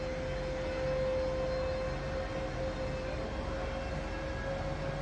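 Steady mechanical drone and noise of a large exhibition tent, with a constant mid-pitched whine running through it and no distinct events.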